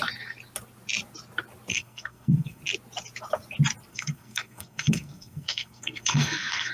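Black pen nibs moving on paper in short, irregular strokes, heard as scratchy clicks, with one longer scratchy stroke about six seconds in.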